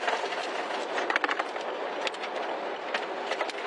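Steady roar of wind and rain from a nearby tornado, with many irregular sharp hits and taps of things striking close to the microphone.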